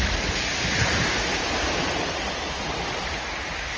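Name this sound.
ambient noise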